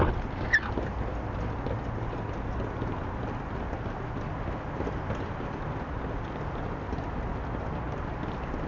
Soundscapes > Urban
46. PKO Half-Marathon, Szczecin, 31.08.2025
A recording of runners, running their half-marathon under our windows
ambience, marathon, people, shoes, town, cheering